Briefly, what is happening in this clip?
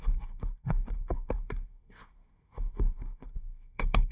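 Scone dough preparation. First a steady hiss with some taps as flour is shaken through a stainless-steel mesh sieve.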